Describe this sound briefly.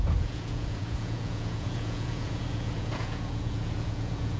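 Fire apparatus diesel engines running steadily under pump load, a constant low drone with a steady hum, while water is flowing through an aerial ladder's master stream.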